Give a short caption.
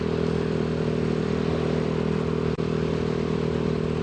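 Yamaha NMAX 155 scooter's single-cylinder engine running at a steady cruising pace, heard through a helmet-mounted camera, with a rush of wind and road noise.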